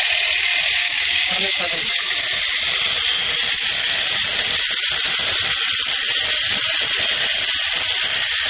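Small portable electric air compressor running steadily with a loud, even hissing buzz, switched on automatically to reinflate a tyre whose pressure has dropped. It starts and stops abruptly.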